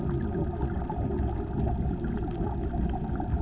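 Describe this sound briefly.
Steady, muffled underwater rumble picked up through a GoPro's sealed waterproof housing while diving over the reef.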